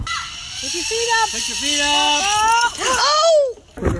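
A person's wordless, drawn-out vocal cries that hold and step between pitches, ending in louder rising-and-falling shouts near the end, over a steady hiss.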